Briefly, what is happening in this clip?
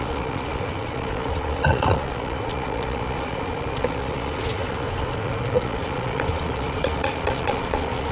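Butter sizzling in a nonstick frying pan, stirred with a wooden spatula that taps and scrapes against the pan now and then.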